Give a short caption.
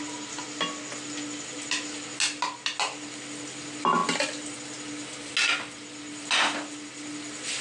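Electric blender puréeing boiled spinach. After a few light clicks and knocks.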